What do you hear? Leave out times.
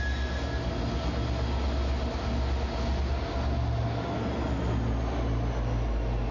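Three SD40E diesel locomotives pass close by, their engines fading out as a long string of ballast hopper cars rolls past, the wheels clicking over the rails and a high whine sliding slowly down in pitch.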